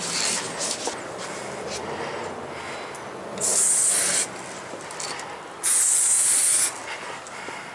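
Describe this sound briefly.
Aerosol spray paint can hissing in bursts as a tag is sprayed onto a wall.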